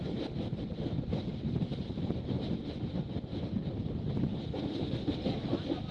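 Passenger train coach running at speed, heard from an open window: a steady rumble and rattle of wheels on the rails.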